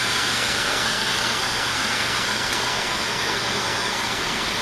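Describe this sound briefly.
An electric fan running steadily: an even rush of air with a low hum beneath it.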